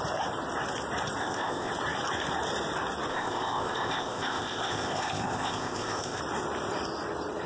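Rottweiler mother and puppies play-fighting on grass: scuffling with occasional short dog sounds, and two brief louder sounds just under half a second in.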